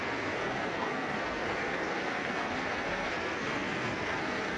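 Whitewater rapids rushing: a steady, even wash of churning river water.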